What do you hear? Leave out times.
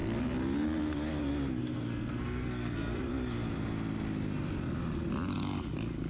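A Gas Gas EX250F dirt bike's single-cylinder four-stroke engine revving up and down again and again as it is ridden along a rough trail.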